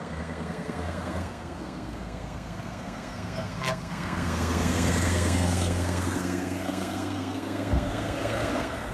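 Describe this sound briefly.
Heavy diesel lorry driving past, its engine note growing steadily louder as it approaches.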